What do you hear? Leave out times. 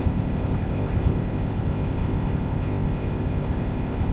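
Goodman central air conditioner's outdoor condensing unit running: a steady hum from the compressor and condenser fan, with several constant tones over an even rushing noise.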